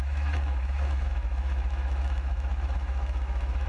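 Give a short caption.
Suzuki QuadSport 250 ATV being ridden across bumpy grass, heard from a camera under the front bumper: heavy wind rumble on the microphone over the engine, whose pitch drifts up and down with the throttle.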